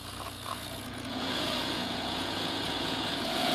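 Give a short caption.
Electric drill spinning a paddle mixer in a plastic bucket, mixing two-part pool joint sealant.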